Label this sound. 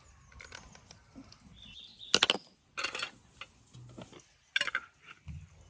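chicken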